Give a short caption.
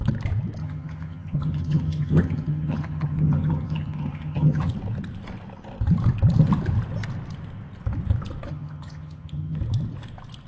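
Underwater audio from a submerged action camera in its waterproof housing.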